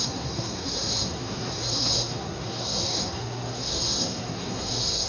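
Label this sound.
insects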